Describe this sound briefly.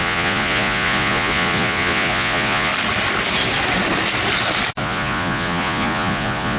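Stream water running steadily.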